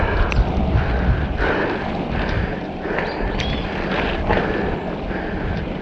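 Mountain bike rolling over a grooved concrete track, heard from the handlebars as a steady rumble of tyres and wind on the microphone, with a few sharp rattles and knocks from bumps.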